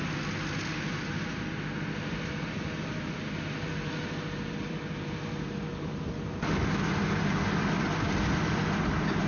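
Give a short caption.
Rice combine harvester's engine running steadily.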